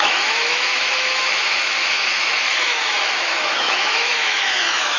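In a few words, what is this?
drill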